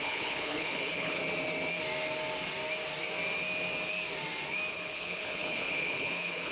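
Numatic Hetty Quick cordless stick vacuum running as it is pushed over carpet: a steady, loud motor whine over a rushing hiss, its pitch dipping slightly now and then.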